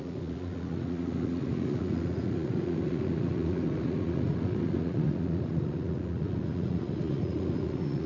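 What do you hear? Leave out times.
Car wash tunnel machinery heard from inside a car, including the vintage pinwheel brushes spinning beside the car.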